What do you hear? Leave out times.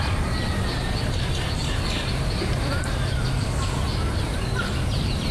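Outdoor ambience: birds chirping and twittering in short, scattered calls over a low steady background rumble.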